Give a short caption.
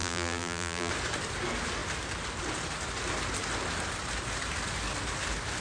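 Plastic-wrapped parcel being cut open with a box cutter and its wrapping pulled apart by hand, over a steady even hiss.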